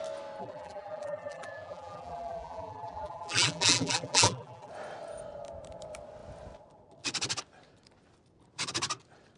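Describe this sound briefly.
Cordless drill/driver running screws through a window's nailing flange in short bursts, about six separate runs.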